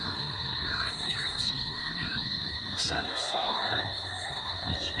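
Steady high-pitched chorus of evening insects, with a few short calls over it and a couple of sharp clicks about three seconds in and again near the end.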